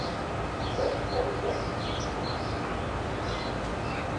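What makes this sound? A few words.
bird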